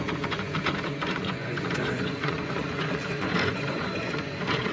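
Velleman Vertex 3D printer running a print: its stepper motors whir and buzz, with rapid, uneven chattering over a steady low hum as the head and bed move.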